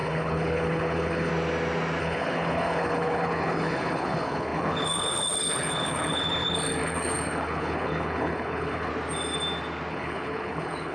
Soundscapes > Urban
A truck unloading some miscellaneous supplies for painters, a few things clatter and clang on the ground occasionally.